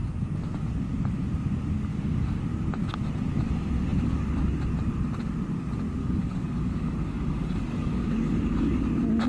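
Street traffic: cars driving past close by, a steady low rumble of engines and tyres on the road.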